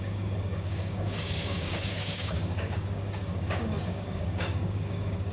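Kitchen tap turned on into the sink, running for about a second and then shut off, followed by a couple of light clatters.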